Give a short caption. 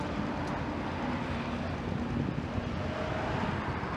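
Komatsu demolition excavator's diesel engine and hydraulics running steadily under load while its grapple tears at a building.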